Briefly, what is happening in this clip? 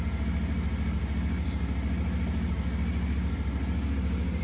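Yamaha Ténéré 700's 689 cc parallel-twin engine idling steadily with an even low pulse.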